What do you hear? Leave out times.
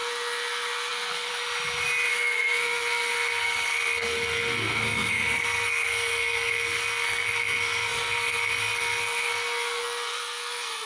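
Small battery-powered toy's electric motor and plastic gears whirring, loud and continuous.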